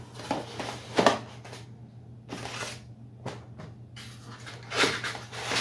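Plastic bag rustling and crinkling with small knocks as a power adapter is handled and pulled out of its packaging, in bursts with a pause between, over a faint steady hum.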